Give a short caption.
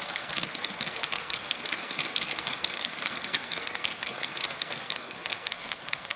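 H0-scale model freight train of tank wagons rolling past on the layout track.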